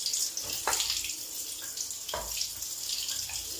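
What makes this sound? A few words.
shower spray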